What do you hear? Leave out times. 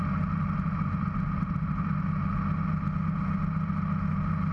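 Motorcycle engine running steadily at cruising speed, with wind and road noise, heard from a camera mounted on the bike behind its windscreen.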